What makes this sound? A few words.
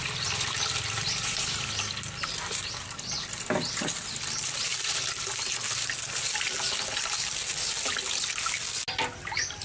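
pouring liquid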